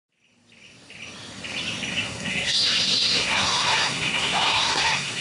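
Bird calls and chirping over a low background rumble, fading in gradually, loudest about halfway through, then fading away.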